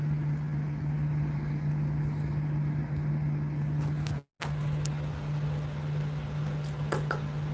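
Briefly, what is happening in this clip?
A steady low hum with a background hiss.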